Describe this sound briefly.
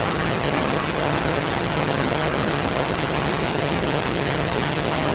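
Steady rushing outdoor noise that does not change, with no separate knocks, calls or voices.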